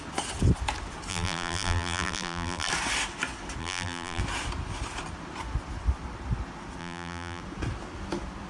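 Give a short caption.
Hands handling packaging and small plastic parts: irregular rustling with many scattered clicks and snaps, a few sharper clicks standing out.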